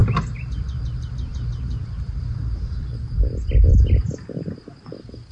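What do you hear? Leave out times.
Outdoor backyard ambience: a steady high-pitched insect drone with a few short bird chirps over a low rumble.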